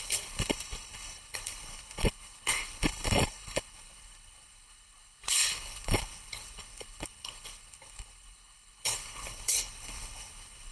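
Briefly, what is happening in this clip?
Sharp metallic snaps and clicks at irregular intervals as circlip pliers work a stiff circlip out of its groove in a Harley-Davidson Twin Cam transmission case.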